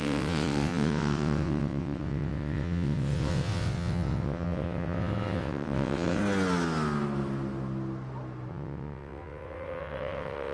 Brands Hatch GP Circuit, West Kingsdown, Longfield, UK - World Superbikes 2001 ... superbikes ...
World Superbikes 2001 ... Qualifying ... part one ... one point stereo mic to minidisk ...